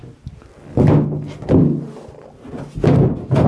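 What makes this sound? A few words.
plywood sheet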